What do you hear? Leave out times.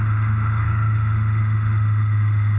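Motorcycle engine running at a steady cruising pace, with wind and road noise on the onboard microphone.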